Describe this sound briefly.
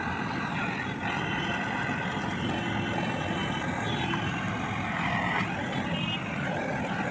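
Twin-tip gas brazing torch burning steadily on the copper pipe joints of an air conditioner condenser coil: a continuous roar with steady tones running through it that shift in pitch a few times.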